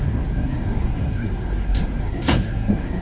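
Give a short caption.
Tram heard from inside the driver's cab as it pulls away from a stop and runs along the track.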